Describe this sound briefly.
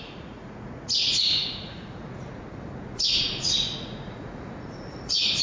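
Small birds chirping.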